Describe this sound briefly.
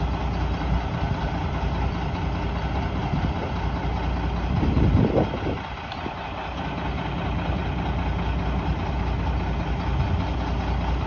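Mack RD roll-off truck's diesel engine idling steadily.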